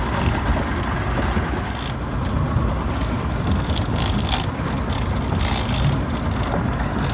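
Steady low rumble of wind and water on an offshore boat, with a few light clicks and rattles between about one and a half and four and a half seconds in.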